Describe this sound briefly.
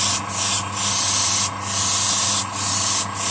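Airbrush spraying paint in short hissing bursts.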